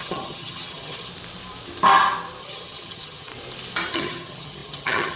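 Sliced onions sizzling steadily in hot oil in a stainless steel kadai, just after going into the pan. A loud sudden clatter comes about two seconds in and a sharp knock near the end.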